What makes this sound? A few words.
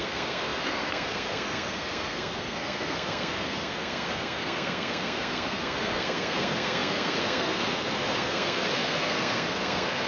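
ocean waves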